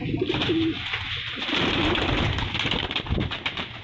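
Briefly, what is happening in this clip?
Pigeons cooing, with a clatter of wing flaps and rustling as the birds are chased and handled.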